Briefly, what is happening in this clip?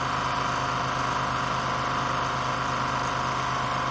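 Steady engine-like drone of the hydroblaster's high-pressure pump unit running while its water jet blasts, with a constant low hum under it.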